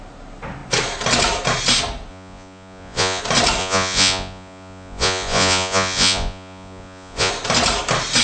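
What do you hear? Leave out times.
Pneumatic touch marking machine cycling.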